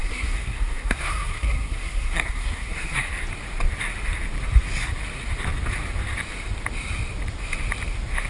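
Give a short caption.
Low wind rumble on the microphone.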